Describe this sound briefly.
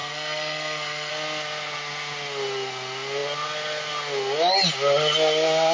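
Chainsaw running at speed, its pitch sagging and rising, with several louder revs.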